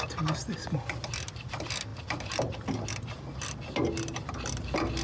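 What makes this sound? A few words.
ratchet wrench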